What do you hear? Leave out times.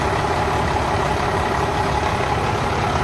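A fire engine's mechanical siren winding down.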